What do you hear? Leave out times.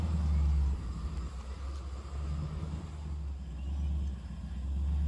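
Off-road vehicle engine running at crawling speed over slickrock, its revs rising and falling as it works over the rock.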